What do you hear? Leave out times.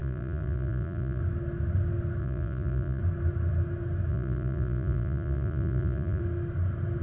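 Steady flight-deck noise inside an Airbus A330-200 cockpit during taxi-in to the stand: a constant low rumble with a steady hum running under it, unchanging throughout.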